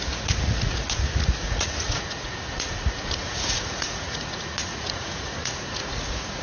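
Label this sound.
lighter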